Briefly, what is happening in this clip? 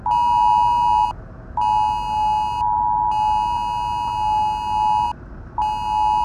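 Wireless Emergency Alert attention tone for a tornado warning on mobile phones.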